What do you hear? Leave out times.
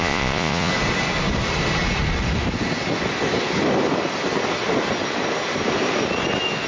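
Boeing 737-800 airliner on final approach, its CFM56-7B turbofan engines making a steady jet noise with a thin high whine.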